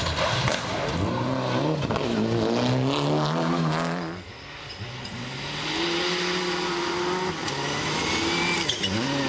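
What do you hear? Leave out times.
Rally car engines at full throttle. A Mitsubishi Lancer Evolution revs hard and climbs in pitch as it accelerates. After a sudden cut, another rally car pulls through the gears, its pitch dipping briefly at each upshift.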